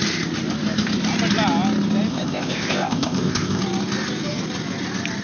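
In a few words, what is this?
engine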